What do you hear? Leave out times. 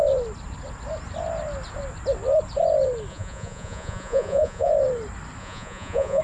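Spotted dove cooing repeatedly.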